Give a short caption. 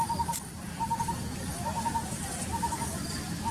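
An unseen animal calling in the background, most likely a bird or insect.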